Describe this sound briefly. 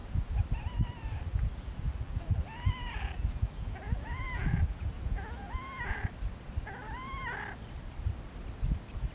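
A Slavonian (horned) grebe calling.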